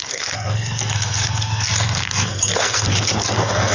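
Handling noise close to the microphone: irregular small clicks, clinks and rustles from hands, over a low steady hum.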